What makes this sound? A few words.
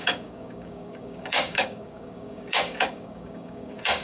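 piezo igniter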